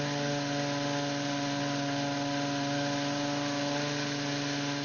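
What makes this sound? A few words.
stick blender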